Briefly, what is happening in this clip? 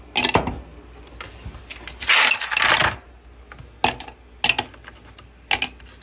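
Ice cubes being taken out of a plastic ice cube tray and dropped into a ceramic mug: a series of sharp clinks and knocks.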